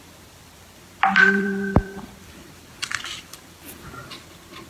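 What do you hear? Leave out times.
A phone being handled and tapped, giving a few sharp clicks.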